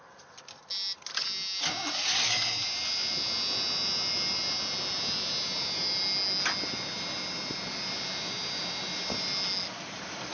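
Old Chevrolet pickup's engine cold-started, heard from inside the cab: a brief burst of cranking about half a second in, then it catches and keeps running. A steady high whine rides over the engine and stops about nine and a half seconds in, after which the engine runs on a little more quietly.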